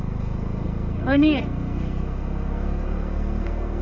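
KTM Duke 200's single-cylinder engine running steadily at low road speed, heard from the rider's seat. A voice sings one short phrase over it about one and a half seconds in.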